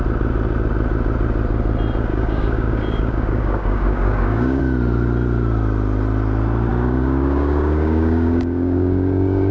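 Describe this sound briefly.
Kawasaki Ninja ZX-10R's inline-four engine running at low revs.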